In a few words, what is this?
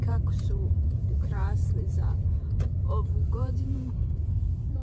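car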